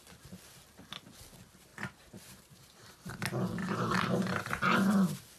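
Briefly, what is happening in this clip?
Central Asian Shepherd (Alabai) puppies play-fighting: light scuffling and rustling in the hay.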